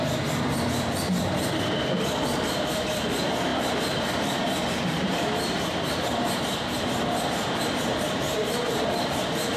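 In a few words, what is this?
hex key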